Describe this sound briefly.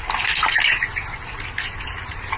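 White duck dabbling its bill in a steel bowl of water: rapid wet slurping clicks.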